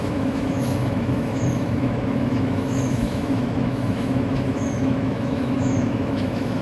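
Steady low rumble and hum of a lit gas stove burner under a pan of simmering curry, with faint short high chirps about once a second.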